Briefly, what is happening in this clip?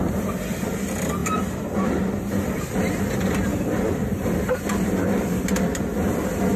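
1935 Henschel coal-fired narrow-gauge tank engine running along the track, steam hissing from around its cylinders.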